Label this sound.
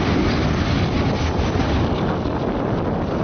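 freight train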